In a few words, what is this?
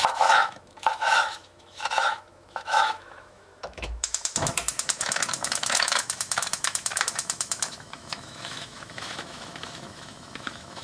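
cooking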